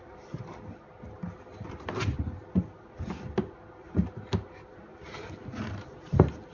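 A baby's hands slapping and patting a large hollow object: about half a dozen irregular soft knocks, the loudest near the end, over a faint steady hum.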